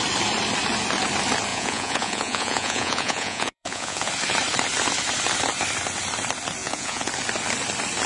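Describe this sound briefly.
Heavy rain falling steadily on a wet paved road, an even hiss broken by three short gaps.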